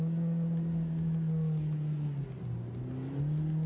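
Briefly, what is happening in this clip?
Polaris RZR Pro R's 2.0-litre inline-four engine running hard through snow.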